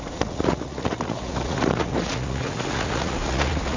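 CH-53 heavy-lift helicopter hovering, its rotor and engine noise mixed with rotor downwash buffeting the microphone.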